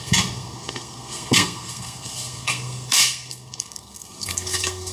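Four sharp knocks of pots and utensils being handled, the last two close together.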